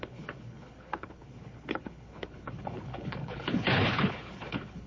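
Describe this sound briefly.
Boots stepping on wooden floor and porch boards and a door opening and closing, heard as a run of separate knocks.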